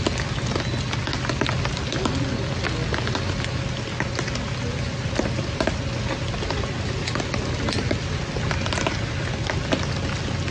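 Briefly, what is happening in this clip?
Scattered drops of water tapping irregularly on leaves and pine needles after rain: many small, uneven ticks.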